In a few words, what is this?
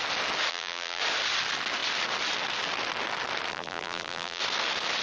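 motorcycle wind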